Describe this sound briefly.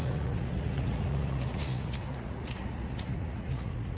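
A motor vehicle's engine running close by.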